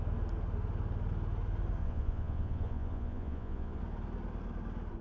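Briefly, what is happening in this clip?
BMW R 1250 GS boxer-twin engine running low and steady as the bike rolls slowly inside an enclosed rail wagon.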